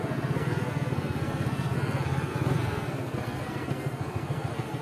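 Motorcycle engine running at low revs with a steady, even low pulse as the bike rolls slowly.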